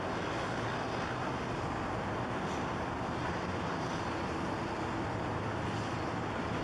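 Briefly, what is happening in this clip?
Kobelco crawler excavator's diesel engine running steadily while it holds and positions a concrete pile.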